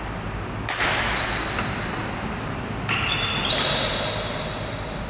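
Badminton rally: sharp racket hits on the shuttlecock about a second in and again about three seconds in, with players' shoes squeaking high and short on the court floor.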